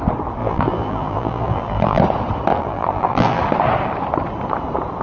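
Fireworks going off: a series of sharp bangs and pops with crackling between them, a quick cluster about two seconds in and the loudest bang about three and a half seconds in.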